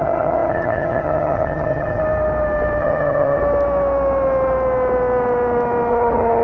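A long droning tone with several overtones, gliding slowly and evenly down in pitch, over a low hum.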